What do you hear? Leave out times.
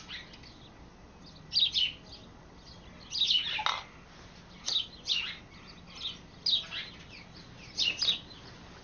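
Wild birds calling.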